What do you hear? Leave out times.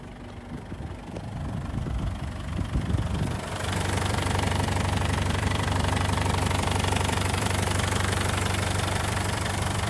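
Toyota TownAce CM70's 3C four-cylinder diesel engine idling steadily with a diesel clatter.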